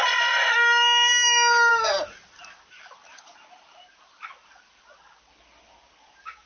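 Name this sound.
rooster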